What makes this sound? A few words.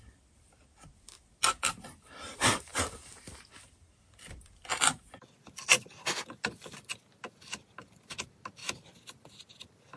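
wood filing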